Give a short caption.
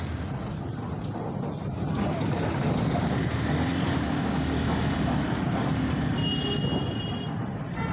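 Motor vehicle engine running steadily while driving over a rough street, with road and traffic noise.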